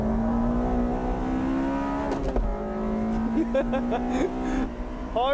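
Honda DOHC inline-four race car engine heard from inside the cabin, pulling hard under acceleration with its pitch climbing steadily. The pitch drops sharply about two and a half seconds in, then climbs slowly again.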